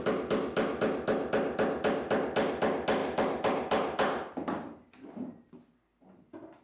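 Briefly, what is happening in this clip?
Hammer striking into wooden ceiling joists while fastening electrical cable. Scattered single taps.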